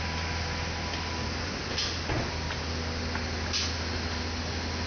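Construction-site noise: a steady low machinery hum, with three sharp knocks or clanks between about one and a half and three and a half seconds in.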